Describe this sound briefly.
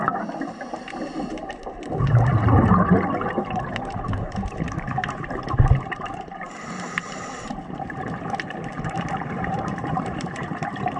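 A scuba diver's regulator breathing heard underwater.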